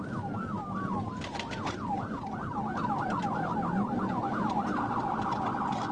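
Police car siren in yelp mode, rising and falling quickly and speeding up over the first few seconds, with a slower wail sweeping under it at the start. About five seconds in, a rapid pulsing tone joins the yelp, over steady road and engine noise.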